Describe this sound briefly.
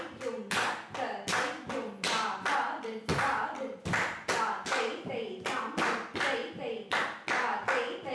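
Rapid rhythmic recitation of Bharatanatyam sollukattu syllables, continuous through the passage, over a quick run of sharp percussive slaps in time. The slaps come from bare feet stamping on a tiled floor.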